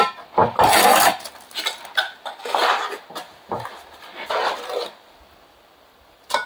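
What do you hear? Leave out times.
Steel bricklaying trowels scraping and slapping mortar and tapping hollow clay bricks into place. It is a quick, uneven run of scrapes and clinks, some strikes ringing briefly.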